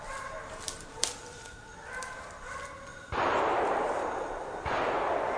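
Pack of petit basset griffon vendéen hounds baying in the distance while hunting. About halfway through, a louder steady hiss cuts in suddenly, breaks off for a moment and comes back.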